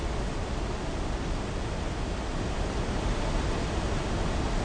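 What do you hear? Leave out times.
Steady roar of large Genesee River waterfalls: water crashing continuously into the gorge.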